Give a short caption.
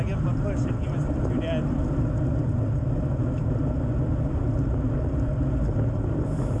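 Wind rushing over a bike-mounted action camera's microphone, with tyre and road noise, as a road bike rides in a racing pack at about 25 to 37 mph.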